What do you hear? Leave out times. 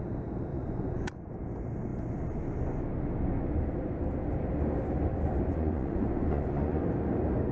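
Tokyo Metro Fukutoshin Line subway train running through a tunnel, heard from inside the car: a steady, loud rumble of the train on the rails.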